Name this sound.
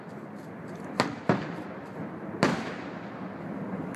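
fireworks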